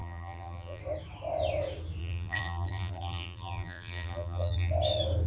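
Birds calling outdoors: short falling chirps from songbirds, with low dove-like coos twice, about one and a half and four and a half seconds in. A single sharp click about halfway through.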